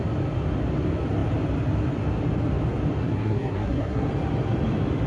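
Steady low rumbling ambient noise with no distinct events.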